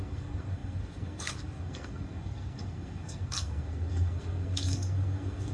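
Close-up eating sounds: a few sharp crunches of bites into raw vegetables such as green beans and cabbage, with chewing in between, over a steady low hum.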